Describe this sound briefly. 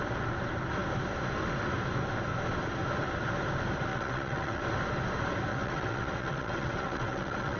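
Harley-Davidson Softail's V-twin engine running steadily at highway cruising speed, with no change in pace.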